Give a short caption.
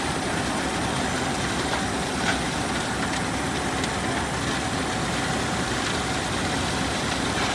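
Concrete pump truck's engine running steadily while it pumps concrete out through the boom hose.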